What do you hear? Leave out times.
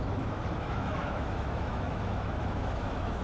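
Street traffic: cars driving past on a city road over a steady hum.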